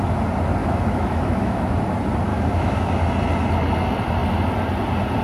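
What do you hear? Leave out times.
Steady, distant city traffic noise: a continuous low rumble with no single vehicle standing out.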